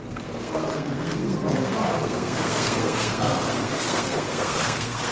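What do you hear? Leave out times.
Shallow water running along the floor of a concrete tunnel, echoing.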